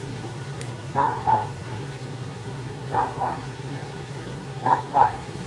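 A dog barking in quick pairs, three pairs about two seconds apart, over a steady low hum.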